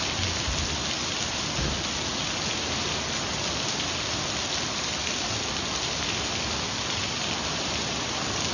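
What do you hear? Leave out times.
Heavy rain pouring steadily onto a paved street and sidewalk: an even, unbroken hiss.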